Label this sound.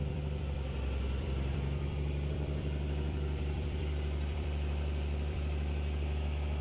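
engine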